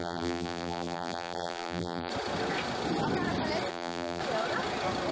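Open-air city ambience: indistinct voices of people talking, with steady vehicle noise underneath.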